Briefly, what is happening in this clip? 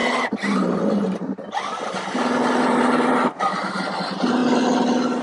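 A radio-controlled 1:6 scale M5 Stuart tank's onboard sound unit playing simulated engine noise as it drives, the engine note gliding up each time it pulls away.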